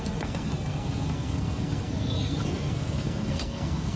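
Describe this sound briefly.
Steady low rumble of road traffic, with faint background voices and a few sharp clicks scattered through.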